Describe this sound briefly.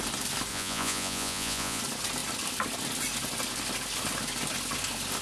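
Pork fat sizzling steadily as it renders down into lard, with a few sharp pops.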